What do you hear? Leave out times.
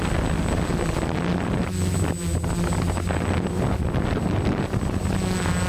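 HK SK450 quadcopter's electric motors and propellers buzzing in flight, heard close to the onboard camera. The pitch rises and falls several times as the motor speeds change.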